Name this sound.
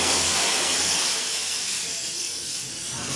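pressure washer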